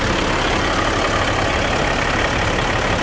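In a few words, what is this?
diesel engine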